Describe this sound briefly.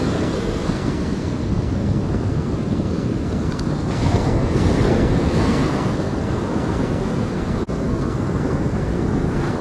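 Heavy ocean surf breaking and washing up the beach, with wind buffeting the microphone.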